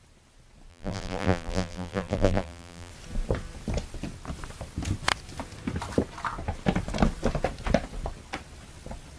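Two cats play-fighting and chasing across a carpeted floor: rapid, irregular thumps and scrabbling of paws, starting about half a second in.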